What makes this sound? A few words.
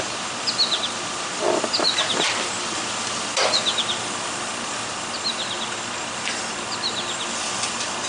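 bird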